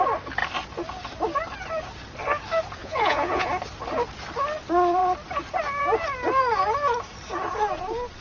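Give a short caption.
Newborn Iberian wolf pups whimpering and squeaking.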